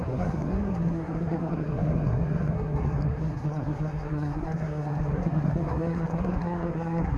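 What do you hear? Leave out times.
Motors and propellers of a 450-size quadcopter, heard from its onboard camera, whirring steadily with wind rush.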